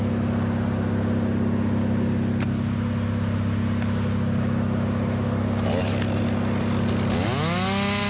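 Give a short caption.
Top-handle chainsaw cutting through an oak limb.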